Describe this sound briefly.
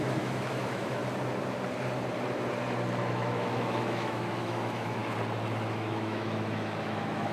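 Four Yamaha outboard engines droning steadily as their boat runs through rough surf, over a constant hiss of wind and waves.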